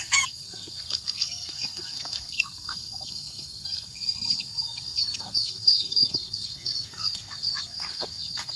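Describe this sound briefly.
Farmyard chickens clucking, with a rooster crowing, over a steady high-pitched insect chirring. A few sharp knocks stand out.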